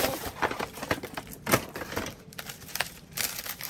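White tissue paper and paper packing rustling and crinkling as they are handled and pulled apart, with a couple of sharper crackles.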